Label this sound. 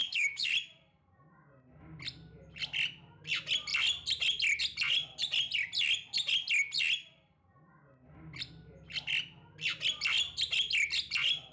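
myna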